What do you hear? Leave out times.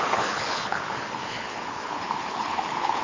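Steady noise of road traffic, cars passing on a busy city street.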